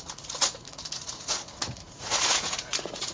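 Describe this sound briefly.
Trading-card pack wrappers being torn open and crinkled, one pack after another, in about seven separate bursts of crackling. Quieter rustling of cards being handled comes between the bursts.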